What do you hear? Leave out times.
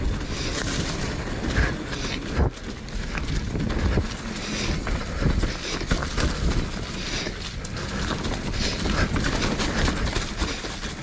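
Wind buffeting the microphone and mountain bike tyres rumbling over rock on a rocky descent, with frequent sharp clattering knocks from the hardtail bike jolting over the rocks.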